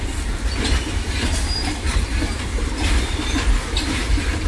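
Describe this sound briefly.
Container freight train's wagons rolling past.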